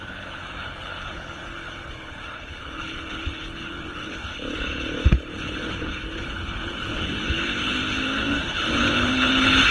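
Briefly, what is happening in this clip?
Beta 350 four-stroke enduro motorcycle being ridden.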